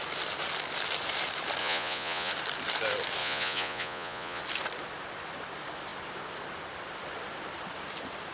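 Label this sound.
plastic bag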